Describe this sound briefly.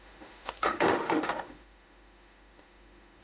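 Levitation spinning top, a metal disc magnet on a stem, being twisted and spun on a clear plastic plate, clattering and knocking against it in three short bursts of clicks.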